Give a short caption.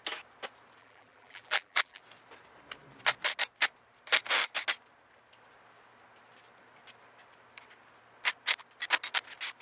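Steel hand tools clicking and clanking on the top of an MG TD's XPAG engine, a ratchet and socket working the nuts on the cylinder head. The sound comes in short clusters of sharp metallic clicks with pauses between them.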